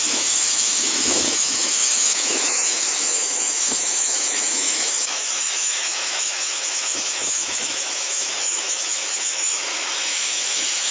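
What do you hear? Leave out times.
Pet blow dryer blasting air through the wire cage onto a freshly bathed cat's wet fur, a loud steady hissing rush.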